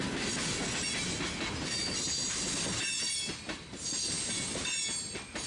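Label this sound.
freight train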